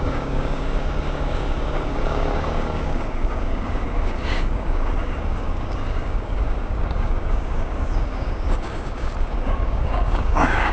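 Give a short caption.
Yamaha XTZ Lander 250's single-cylinder four-stroke engine running while riding at low speed, with wind noise, heard from inside the rider's helmet.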